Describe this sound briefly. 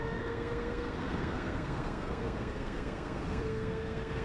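Honda CBR650R's 649 cc inline-four engine running flat out at high speed, its note climbing slowly as the bike builds toward top speed, over a loud rush of wind.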